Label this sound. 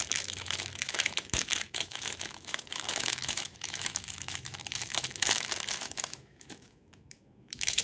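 gum wrapper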